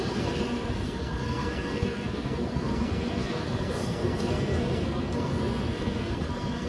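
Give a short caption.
Freight train tank cars rolling past, steel wheels clicking over the rail joints over a steady rumble.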